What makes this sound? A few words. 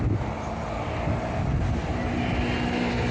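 background noise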